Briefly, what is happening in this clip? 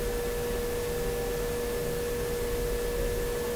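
A steady, faint, high-pitched hum: one unchanging tone with a fainter, higher tone above it, over light background hiss.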